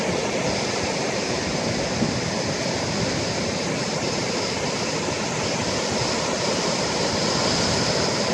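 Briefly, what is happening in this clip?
Ocean surf breaking and washing up the beach: a steady rush that swells and eases as the waves come in.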